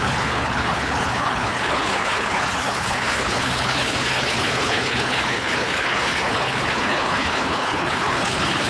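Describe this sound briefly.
Road traffic: a steady stream of cars and vans passing close by, with engine and tyre noise.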